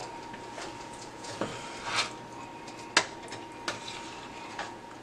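Metal ladle stirring chili in a stainless steel pot, with scattered clinks and scrapes against the pot's sides; the sharpest clink comes about three seconds in.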